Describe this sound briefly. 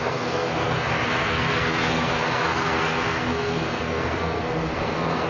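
ATR 42-600's twin Pratt & Whitney PW127M turboprops at high power on the take-off roll.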